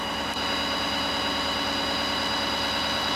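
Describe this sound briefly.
Ford F-550 utility truck engine idling with its Chelsea PTO engaged, a steady high whine of several tones riding over the engine.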